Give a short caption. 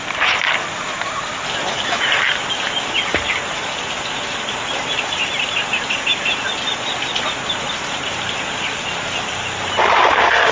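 Chickens clucking, with chirping throughout and a few short sharp calls.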